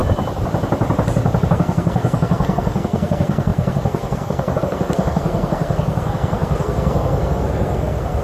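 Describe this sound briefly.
Chinook tandem-rotor helicopter's rotors beating in a fast, steady throb, swelling and fading a little in loudness as it works over the flood banks.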